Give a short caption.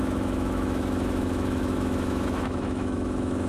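Steady drone of an Enstrom helicopter's engine and rotor system in flight, heard from inside the cabin: a constant, even hum with a strong steady tone.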